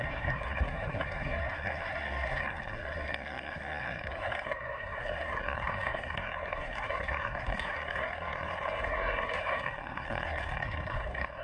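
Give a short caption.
Downhill mountain bike ridden fast over a dirt trail, heard from a camera mounted on the frame: continuous wind rush and tyre rumble, with frequent knocks and jolts from the bike over bumps.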